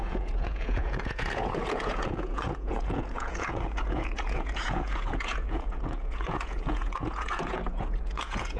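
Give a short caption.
Close-miked mouth sounds of eating soft jelly: wet biting, chewing and squishing.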